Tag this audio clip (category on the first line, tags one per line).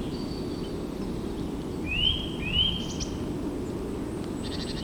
Soundscapes > Nature
alice-holt-forest
field-recording
phenological-recording
raspberry-pi
sound-installation